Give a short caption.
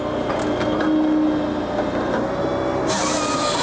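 Japa 395 firewood processor running off a tractor's PTO: a steady engine-and-hydraulic drone, with split ash pieces knocking through the splitter.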